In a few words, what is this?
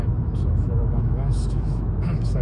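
car interior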